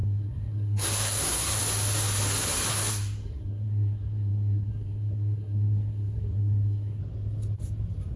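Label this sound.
hiss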